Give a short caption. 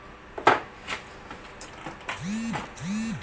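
Sparse workshop handling sounds.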